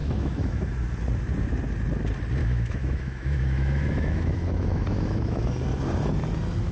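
Motorcycle engine running while riding. It dips briefly about three seconds in, then runs louder.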